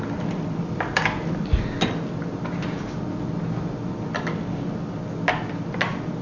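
Light, irregular plastic clicks and taps from a toy kitchen's microwave being opened and handled, about seven in all.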